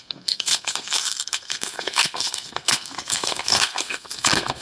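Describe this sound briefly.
Trading card booster pack wrappers being torn open and crinkled by hand.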